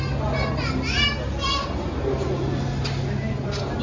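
Ambient voices of people nearby, with high children's voices calling out in the first half, over a steady low hum.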